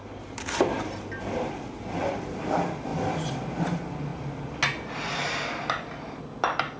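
A kitchen knife knocks on a plastic chopping board a couple of times while slicing an onion, then scattered knocks and clinks of dishes and utensils, the sharpest about 4.5 and 6.5 seconds in.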